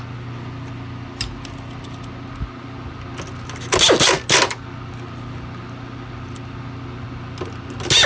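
Pneumatic (air) screwdriver driving screws into the vacuum's plastic housing: two short bursts of air-tool whirring about four seconds apart, each made of a few quick spurts.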